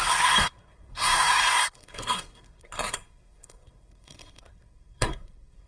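Cordless brushless drill/driver running in two short bursts, backing out the mounting screws of a deadbolt's inside thumbturn. A few light clicks follow.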